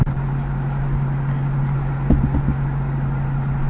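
Steady low hum with a dull rumble underneath, and a few short computer keyboard key clicks a little past halfway.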